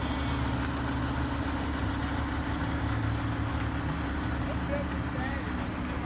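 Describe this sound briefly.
Parade vehicles driving slowly past.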